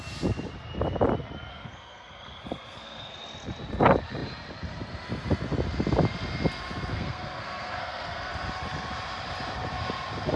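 A train moving through the station: a whine that slowly rises in pitch, over irregular low thumps, the strongest about three and a half seconds in.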